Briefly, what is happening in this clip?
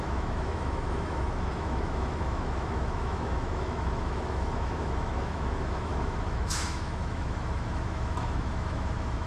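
Peterbilt truck's diesel engine idling steadily. Several short hisses of released air come from its air brake system.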